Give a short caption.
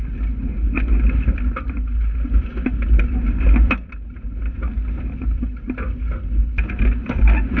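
Strong wind buffeting an action camera's microphone aboard a wooden Graduate sailing dinghy, under a steady wash of water against the hull. Many short knocks and clatters from the rigging, sail and boat are scattered throughout.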